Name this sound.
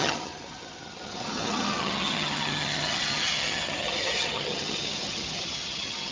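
spindle shaper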